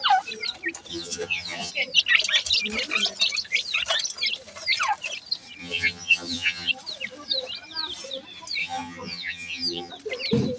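Francolin chicks peeping: many short, high, falling chirps, overlapping and repeated, with a short low thump near the end.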